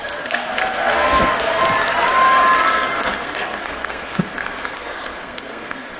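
Audience applauding, with scattered voices from the crowd. The clapping swells about a second in and fades toward the end.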